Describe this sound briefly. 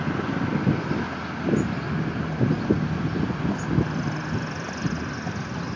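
Horses working on sand arena footing: hoof sounds over steady outdoor background noise.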